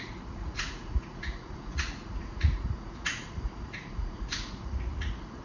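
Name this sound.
remote control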